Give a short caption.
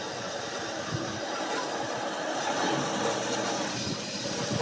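Bandsaw running and cutting a curve through a thick block of glued-up hardwood: a steady hiss of the blade in the wood over a low motor hum.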